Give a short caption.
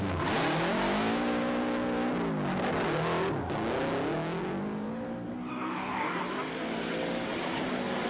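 Subaru Impreza WRX STi rally car's turbocharged flat-four engine revving up and down in repeated swells as the car drifts.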